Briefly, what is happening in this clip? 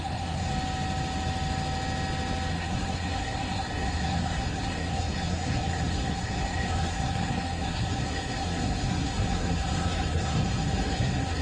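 Helicopter rotor and turbine engine running steadily, heard from on board: a constant low rumble with a thin, steady whine above it.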